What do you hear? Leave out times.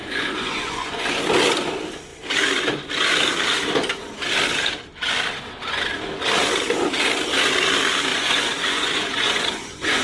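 Electric RC drift car driving on a smooth concrete floor. Its motor and gears whir in repeated bursts that rise and cut off sharply as the throttle is worked.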